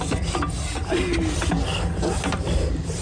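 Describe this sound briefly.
12 hp single-cylinder stationary diesel water-pump engine being turned over by its crank handle, a dense run of clicking and rasping from the crank and valve gear.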